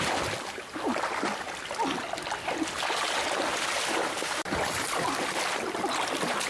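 Water splashing and sloshing irregularly as feet and hands churn a shallow stream, over the steady rush of the flowing water.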